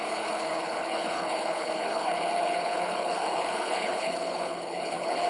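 Race car engine running at a steady, even pitch, heard from inside the stripped, roll-caged cabin over a constant hiss.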